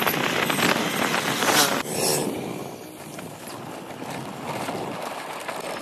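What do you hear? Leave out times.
Motorbike engine running on the move, with wind buffeting the microphone.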